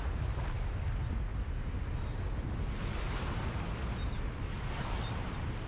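Strong wind buffeting the microphone in a steady roar, over the wash of small choppy waves on the shore.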